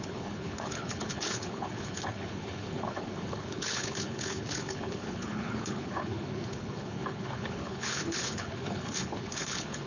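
Solder melting on a soldering iron at a wire joint in a metal terminal sleeve: faint, irregular crackles of the flux as it smokes, the loudest about three and a half seconds in and a few more near the end.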